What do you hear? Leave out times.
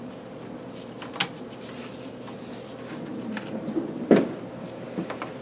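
Metal clicks and knocks from hands working a lathe's four-jaw chuck and setting a dial indicator against it.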